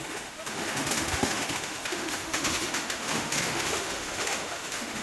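Domestic pigeons cooing, under a loud rustling hiss that starts abruptly just after the beginning.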